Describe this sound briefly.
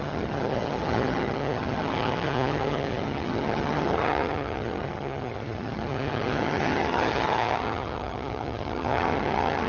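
2018 Honda Civic Type R's turbocharged 2.0-litre four-cylinder, breathing through a PRL downpipe and front pipe, making a full-throttle chassis-dyno pull. The revs rise and fall through several gear changes.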